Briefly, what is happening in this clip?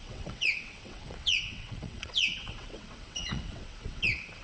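Osprey calling.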